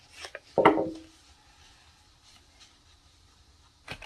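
Scissors snipping through a cardstock strip a few times in the first second, then the double click of a desktop stapler being pressed down about four seconds in.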